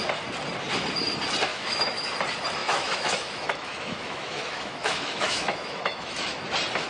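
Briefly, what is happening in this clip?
Freight train of tank wagons and boxcars rolling past, its wheels clattering over the rail joints in a dense, irregular run of clicks.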